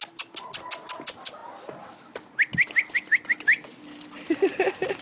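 A bird calling a quick series of about seven short rising chirps, after a rapid run of sharp clicks.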